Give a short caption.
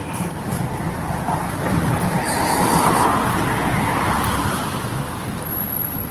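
Street traffic passing.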